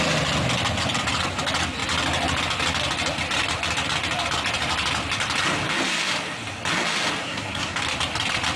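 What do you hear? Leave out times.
Pontiac Firebird Trans Am's V8 held at high revs through a burnout, the rear tyres spinning on the pavement.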